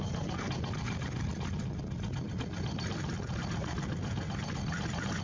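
An engine running steadily, a constant low rumble.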